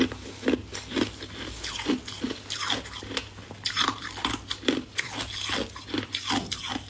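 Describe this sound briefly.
Hard ice frozen in a plastic water bottle being bitten and chewed: a dense, irregular run of sharp crunches and cracks as pieces snap off and are ground between the teeth.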